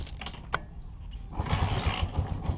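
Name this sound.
motorcycle engine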